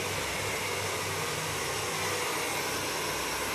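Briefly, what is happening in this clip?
Handheld hair dryer running steadily, an even rush of blown air with a faint low hum underneath, as hair is blow-dried.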